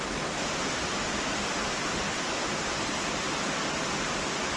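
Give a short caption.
Steady, even hiss that does not change.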